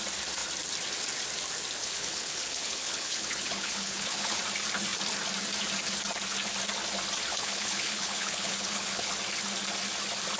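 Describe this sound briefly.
Waterfall: a steady rush of falling water with scattered small splashes, over a faint steady low hum.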